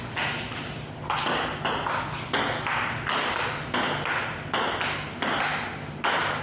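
Table tennis rally: the ball is struck back and forth, clicking off paddles and the table in a steady rhythm of about two hits a second.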